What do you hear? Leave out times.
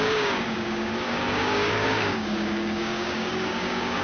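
Car engine revving hard.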